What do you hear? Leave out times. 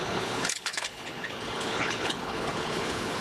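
Industrial twin-shaft shredder running, its cutters turning with a steady grinding noise and a faint steady hum as they bite into a football.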